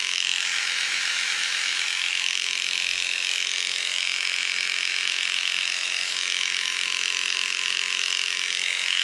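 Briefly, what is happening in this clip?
Electric dog-grooming clippers running steadily as the blade cuts through a dog's coat.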